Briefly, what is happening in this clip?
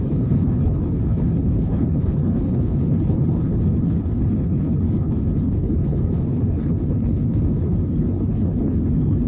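Jet engines of an Airbus A320-family airliner at takeoff power, heard from inside the cabin: a loud, steady low rumble through the takeoff run, lift-off and initial climb.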